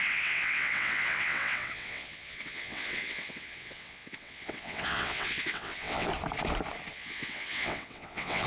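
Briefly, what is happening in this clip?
Snowboard sliding over snow.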